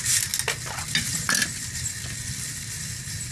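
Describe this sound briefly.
A VEX metal-kit marble sorter running.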